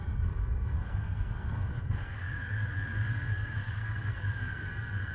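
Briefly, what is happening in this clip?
Wind buffeting the camera microphone under an open parachute canopy during the descent, a steady low rumbling roar.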